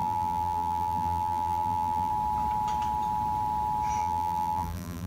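Emergency Alert System attention signal, the steady dual tone of 853 Hz and 960 Hz sounded together, heard through a TV's speaker as the alert for a Required Monthly Test. It cuts off about four and a half seconds in and starts again right at the end.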